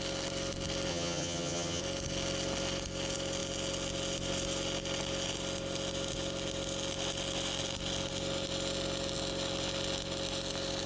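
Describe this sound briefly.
Stick welding arc crackling steadily as the electrode burns along a weld bead, with a steady hum underneath.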